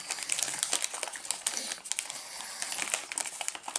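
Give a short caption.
Takis Waves chip bag crinkling and crackling with many small irregular crackles as a hand rummages inside it and handles it.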